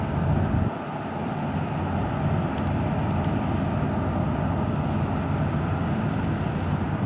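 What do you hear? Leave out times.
Boeing 737 MAX 8's CFM LEAP-1B jet engines running steadily as the airliner rolls out after landing: an even noise with a faint steady whine.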